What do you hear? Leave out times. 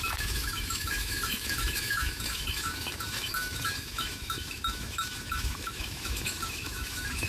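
A flock of sheep and goats on the move, their neck bells clinking steadily and continuously as the animals walk.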